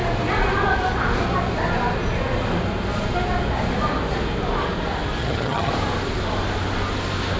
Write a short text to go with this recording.
Walking through the traditional market, Binaural recordings, Sony PCM D50 + Soundman OKM II